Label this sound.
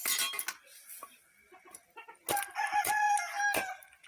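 cleaver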